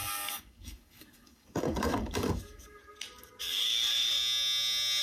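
Babyliss cordless hair clippers buzzing: one is switched off about half a second in, there is a brief rustle of handling and a click, and then one is switched on again about three and a half seconds in and runs with a steady, brighter buzz.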